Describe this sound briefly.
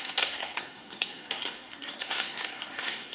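Scissors snipping open a small packet, a string of sharp irregular clicks and crinkles.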